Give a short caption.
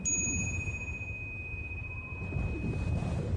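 Soft chime-like tinkling: scattered high pings that ring out, over a thin steady high tone and a low rumbling wash.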